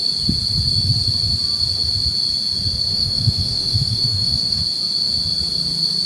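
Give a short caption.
Insects droning: a steady, unbroken high-pitched buzz, with a low rumble underneath.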